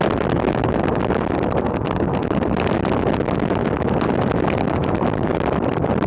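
Steady rush of wind over a bike-mounted camera's microphone, mixed with tyre and road noise from a racing bicycle riding at speed.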